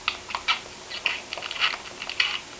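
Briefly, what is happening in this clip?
Budgerigar chattering: a quick, irregular run of soft clicks and short high chirps, with a faint steady hum behind.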